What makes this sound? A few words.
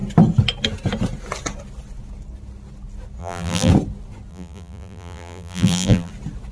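ratchet wrench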